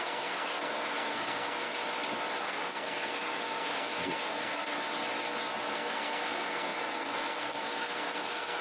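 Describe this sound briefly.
Aquarium air pump and filter running steadily: a constant mechanical hum with a fine rattling buzz, and air bubbling up through the tank water.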